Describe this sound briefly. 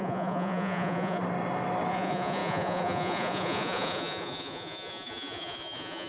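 Jet aircraft flying low past the runway: a loud engine whine and rumble that swells.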